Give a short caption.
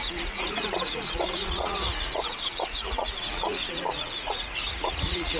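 Birds calling outdoors.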